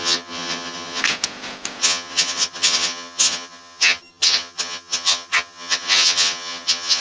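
Scattered sharp clicks and light taps at uneven intervals, from hand work with tools and parts in a car's engine bay.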